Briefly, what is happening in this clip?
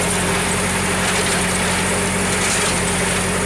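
Tractor engine running steadily under load as it drives a PTO-powered New Holland 273 small square baler, with the baler's mechanism clattering as it picks up and bales hay.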